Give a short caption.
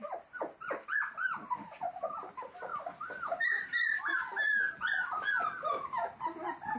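Litter of Labrador Retriever puppies, about three and a half weeks old, whimpering and crying.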